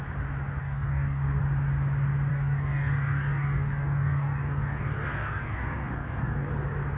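A steady, low engine drone with a constant hum and a rushing haze above it, swelling slightly in the middle.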